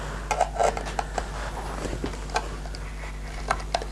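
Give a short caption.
Scattered light clicks and knocks, about seven at irregular moments, from a scoped rifle being handled and raised into a shooting position, over a steady low hum.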